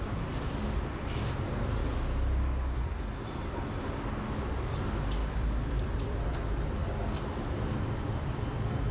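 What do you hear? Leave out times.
Steady low rumble of road traffic, with scattered light clicks of tools and parts being handled and two short high-pitched chirps.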